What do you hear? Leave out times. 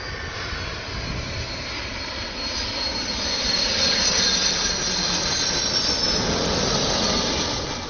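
Twin-engine jet airliner passing low overhead on its landing approach.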